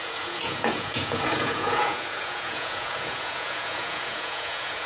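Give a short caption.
Hot oil sizzling in a pot while fried garlic is lifted out with a spatula, with sharp clicks of the spatula on the metal.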